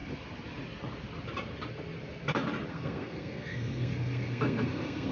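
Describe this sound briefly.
Steady low rumble of heavy road traffic going past.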